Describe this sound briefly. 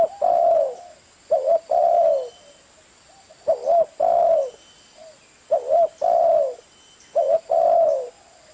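Spotted doves (derkuku) cooing.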